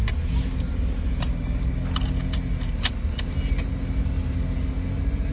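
Car engine and road noise heard from inside the cabin at low speed: a steady low rumble with an engine hum that rises and falls slightly. A few light clicks and rattles come from inside the car a little past halfway.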